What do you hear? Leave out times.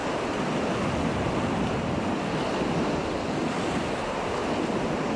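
Whitewater rapids rushing loudly and steadily around a kayak, heard close to the water surface, with spray splashing over the camera.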